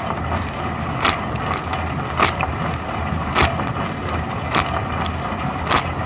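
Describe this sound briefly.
Dishwasher running its wash cycle, heard from inside the tub.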